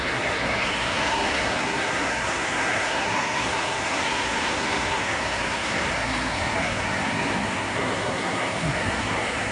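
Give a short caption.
New Holland T7200 tractor running steadily under load while driving a stone crusher through rock: a continuous engine and machinery drone with a high steady whine on top.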